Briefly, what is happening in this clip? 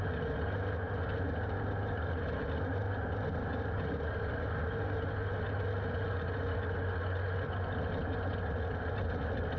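Onboard sound of an Ultra4 off-road race car driving fast on a dirt track: the engine runs at a steady, constant low drone, with a steady rushing noise over it.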